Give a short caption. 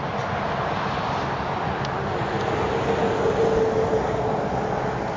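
Steady outdoor background noise.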